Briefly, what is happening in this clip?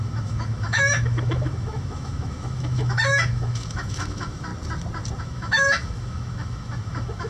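Bantam chickens clucking.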